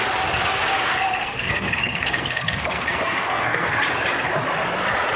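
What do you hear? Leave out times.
Steady, loud rumble and rush of a roller coaster car rolling along its steel track, with faint voices underneath.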